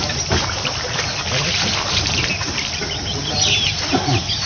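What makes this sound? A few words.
bird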